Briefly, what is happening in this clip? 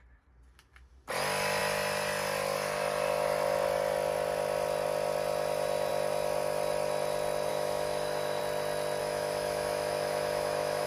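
Small electric air compressor running steadily under load as it pressurises an oil pressure switch to test whether the switch opens.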